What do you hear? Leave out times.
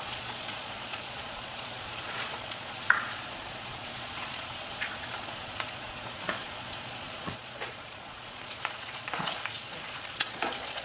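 Pork pieces frying in hot oil in a pan, a steady sizzle dotted with frequent small pops as they fry toward golden brown and crisp. A wooden spatula stirs them, with a few sharper clicks against the pan.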